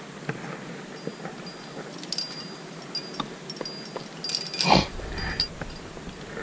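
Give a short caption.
Scattered light clicks and scrapes of climbing gear being handled.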